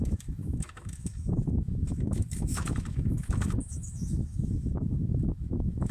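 Wind buffeting the microphone as a homemade vertical-axis wind turbine turns, its bicycle-wheel rim running on a skateboard wheel that drives the generator. There is a loud, uneven low rumble with irregular rattling bursts.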